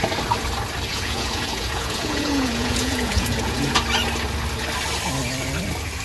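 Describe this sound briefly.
A dog eating wet rice and fish from a plastic basin: wet lapping and chewing with many small clicks and smacks.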